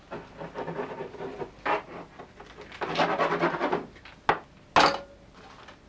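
Hands rummaging and scraping among brushes and tools on a cluttered wooden workbench, then two sharp knocks about four and a half and five seconds in, the second the loudest.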